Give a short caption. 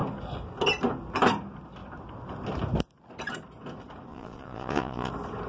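Semi-trailer landing gear being hand-cranked, its gearbox clicking in a steady run of fast clicks.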